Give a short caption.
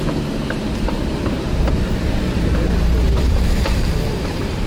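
Narrowboat's diesel engine idling steadily while the boat waits in a draining canal lock, with wind buffeting the microphone.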